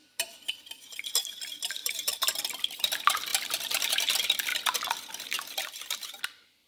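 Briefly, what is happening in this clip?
Three eggs cracked against a glass mixing bowl, a scattering of separate sharp taps and cracks.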